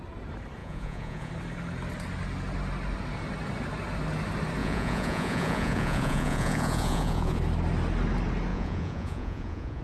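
A car driving past: its engine and tyre noise grows as it approaches, is loudest about seven seconds in, then fades away.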